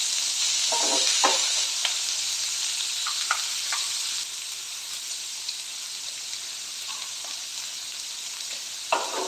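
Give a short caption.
Mushrooms and onions frying in a steel kadhai.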